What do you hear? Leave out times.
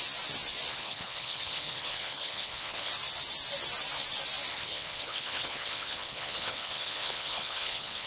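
A bat colony chittering and squeaking en masse, heard as a steady high hiss.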